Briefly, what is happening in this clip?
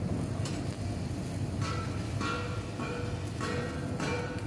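Fiber laser cutting machine running while it cuts sheet metal: a steady rushing hiss with a faint hum.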